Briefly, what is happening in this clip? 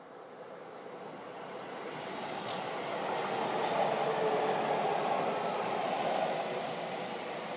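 Seibu 20000 series ten-car electric train pulling in, with wheels rumbling on the rails.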